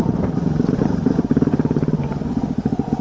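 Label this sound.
vehicle engine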